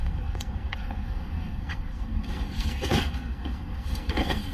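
Handling noise: a few light clicks and one sharp knock about two and a half seconds in, over a low rumble.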